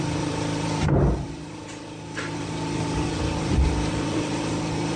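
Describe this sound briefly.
A large OSB sheet being handled against a wooden pallet wall.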